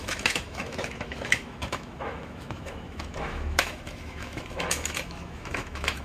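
Plastic blister packaging and cardboard of a tubeless tyre repair kit crinkling and clicking as it is handled and opened, with the paper instruction sheet rustling. The sounds are short, irregular crackles and clicks.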